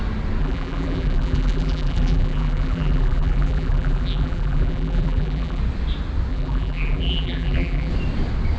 桃園八德埤塘生態公園, Bade Dist. - Birds and thunder sound
walking In the park, Dog sounds, Birds sound, Traffic sound, thunder sound, Tourists